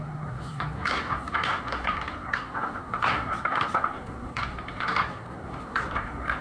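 Small real-metal chain clinking and rattling as it is handled and its ends are snapped onto a statue base by strong magnets: a run of irregular light clicks and clinks that starts about a second in.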